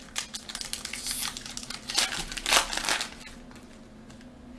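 Foil wrapper of a hockey card pack crinkling and tearing as it is opened by hand. Rapid crackles are loudest two to three seconds in and then die down.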